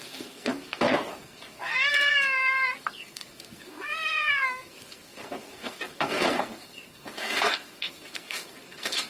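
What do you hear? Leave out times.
Domestic tabby cat meowing.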